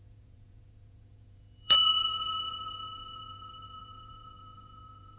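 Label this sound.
bell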